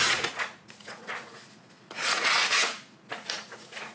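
Freshly sharpened knife slicing through a sheet of printer paper: two slicing hisses about two seconds apart, with a few faint rustles of the sheet between. It is a paper-cutting test of an edge straight off the sharpener, not yet stropped.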